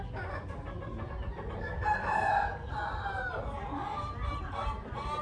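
A rooster crows once, a call of about a second and a half starting about one and a half seconds in, amid the clucking of chickens.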